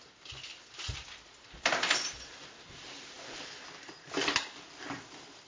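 Footsteps across a kitchen floor, mixed with knocks and short rustles from a shoulder bag being taken off and handled at the table. The loudest rustles come about two and four and a half seconds in.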